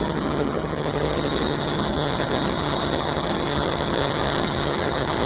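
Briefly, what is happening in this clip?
Steady engine drone running without let-up, with no change in pitch or level.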